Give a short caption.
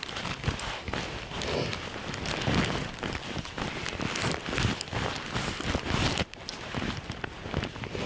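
Nylon sleeping bag and backpack fabric rustling and crinkling as a puffy sleeping bag is pressed down and stuffed into a backpack, in uneven surges of swishing.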